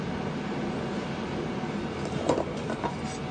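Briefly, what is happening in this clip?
Automatic cable cutting and stripping machine running with a steady drone and a faint steady tone.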